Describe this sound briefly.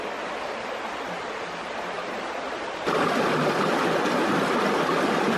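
Water of a shallow mountain stream rushing and gurgling over rocks: a steady noise that steps louder or softer a few times.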